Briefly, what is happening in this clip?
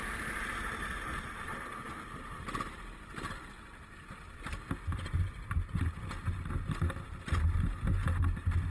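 Onboard sound of an ice kart.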